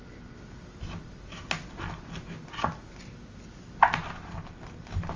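Plastic embroidery-floss bobbins and storage boxes being handled: a few scattered light clicks and taps, the sharpest about three and a half seconds in.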